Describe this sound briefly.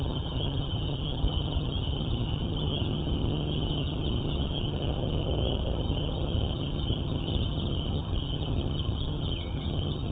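A steady high-pitched chorus of calling creatures, continuous throughout, over an even low rumbling background noise.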